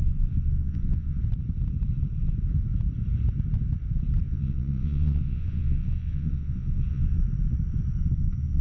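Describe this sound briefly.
Wind from a paraglider's flight buffeting an action camera's microphone: a loud, steady low rumble.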